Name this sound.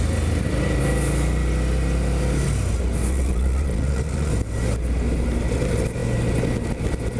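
motorcycle engine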